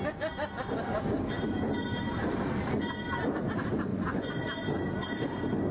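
Cedar Point & Lake Erie Railroad steam train running on its track: a steady rumble, with a high metallic ringing that comes and goes about every second and a half.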